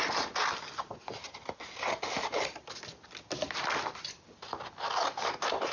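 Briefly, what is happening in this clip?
Scissors cutting paper: a run of short, sharp snips with paper rustling between them as stamped images are cut out of a sheet.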